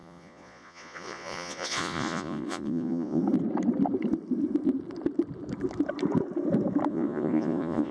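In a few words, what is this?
underwater bubbles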